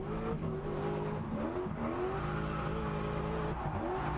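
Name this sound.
car engine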